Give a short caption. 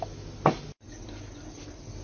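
Spiced panipuri water being poured from a glass bowl into a ceramic bowl: a scatter of small clicks and drips.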